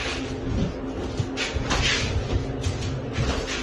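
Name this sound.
footsteps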